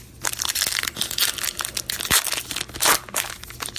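Wrapper of a 2020 Donruss baseball card pack being torn open by hand, ripping and crinkling in a quick irregular run that starts about half a second in, with the loudest rip about three seconds in.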